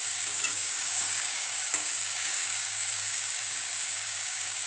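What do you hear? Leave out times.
Raw mutton pieces frying in hot oil with onions and spices in a metal kadai: a steady sizzle, with a metal spatula stirring and scraping the pan and a couple of sharp clicks against it.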